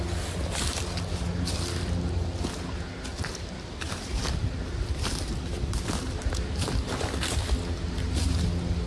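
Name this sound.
footsteps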